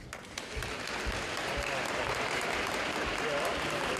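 Spectators clapping in a large gymnasium: a few separate claps begin about a third of a second in and swell within a second or so into steady applause, with scattered voices in the crowd.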